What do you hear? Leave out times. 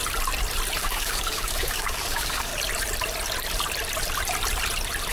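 Babbling brook: stream water trickling steadily.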